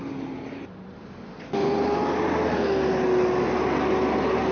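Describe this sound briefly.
Mack rear-loader garbage truck passing close by, its engine running with a steady whine.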